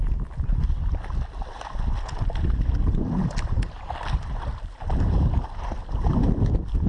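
Wind buffeting a chest-mounted action camera's microphone: a heavy, uneven rumble with a few scattered light clicks.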